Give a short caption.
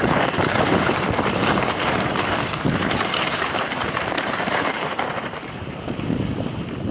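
Skis sliding and scraping over piste snow at speed, with wind buffeting the microphone.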